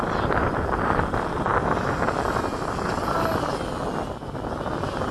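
Wind buffeting the microphone in a steady rush, with the faint whine of a remote-control aircraft's motors and propellers gliding up and down in pitch near the middle.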